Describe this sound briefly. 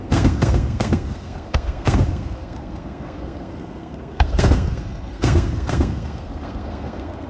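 Aerial fireworks shells bursting overhead.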